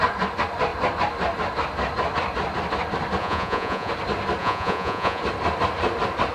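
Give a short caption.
Rebuilt Bulleid Battle of Britain Pacific No. 34059 working a train towards the listener, its three-cylinder exhaust beating steadily with a hiss of steam. It starts faint and grows steadily louder as it draws near.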